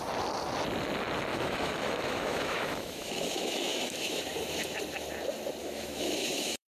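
Skis sliding over packed snow with wind rushing over a helmet camera's microphone, a steady hiss that changes character about two and a half seconds in and picks up a few light clicks, then cuts off suddenly just before the end.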